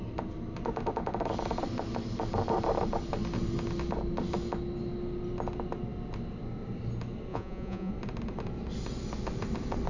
Train from Ehrenburg to St. Lorenzen - Trainsounds
The sounds of a train between two stations
Casteldarne BZ, Italy, 26 April